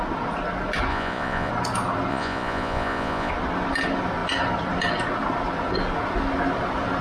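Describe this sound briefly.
Metal utensils clinking against dishes: seven or eight sharp, separate clinks at irregular intervals over a steady background hiss.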